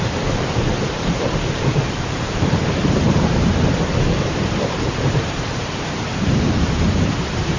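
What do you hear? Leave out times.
Steady rain hissing throughout, with long, low thunder rumbles rolling in and out in swells.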